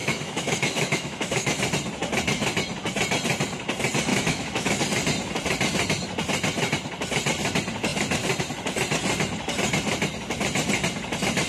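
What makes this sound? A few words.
train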